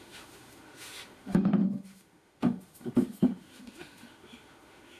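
A dog barking: one longer bark about one and a half seconds in, then four short barks in quick succession.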